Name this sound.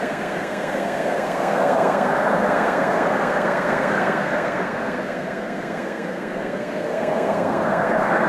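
ocean waves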